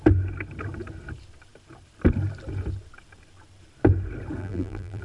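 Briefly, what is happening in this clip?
Paddle strokes from an open canoe.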